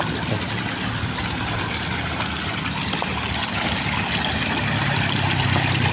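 Steady trickle of water running in a concrete irrigation channel beside flooded rice paddies. A low rumble builds near the end.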